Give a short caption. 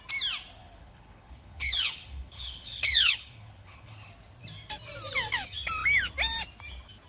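Indian ringneck parakeet calling: sharp, falling squawks one or two at a time.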